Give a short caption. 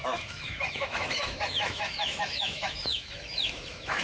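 Backyard chickens clucking in quick runs of short notes, with a string of high falling peeps.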